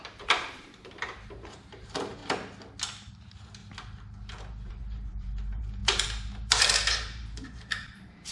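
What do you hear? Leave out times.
Screwdriver and hands working screws out of the back of a plastic Toyota Tacoma factory grille: scattered sharp clicks and knocks of plastic.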